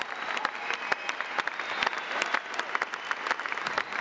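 Crowd in the stands applauding: a steady, dense patter of many hand claps.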